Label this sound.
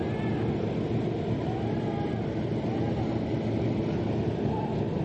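ambient noise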